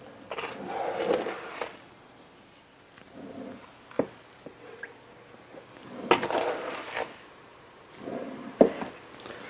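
Soft scraping and rustling of granulated sugar being scooped and poured with a metal measuring cup, in short spells of about a second, with a couple of light clicks from the cup.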